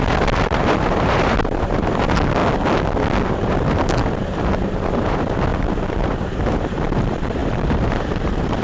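Loud, steady wind buffeting on the microphone of a camera mounted low on a moving motorcycle, with the rumble of the ride underneath.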